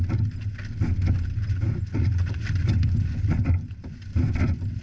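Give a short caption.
Classic Lada driving on log sections in place of wheels over wet asphalt: the engine running and the wooden wheels rumbling and scraping.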